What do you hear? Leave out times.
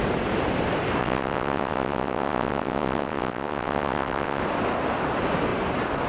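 Wind noise from the airflow of flight rushing over the microphone of a camcorder taped to a hang glider's control bar: a steady, loud rush with a couple of brief dips.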